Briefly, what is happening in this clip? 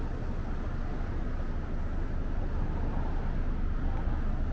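Outdoor city ambience of steady traffic noise.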